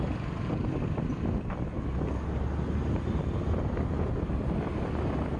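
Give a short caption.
Wind buffeting the microphone while travelling in a moving vehicle, with a steady low engine and road rumble underneath.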